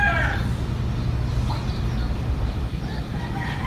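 Rooster crowing: the tail end of a crow in the first half second, and a fainter crow near the end, over a steady low hum.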